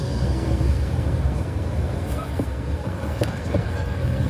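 Road and engine noise heard inside the cabin of a moving car: a steady low rumble, with a few faint clicks in the second half.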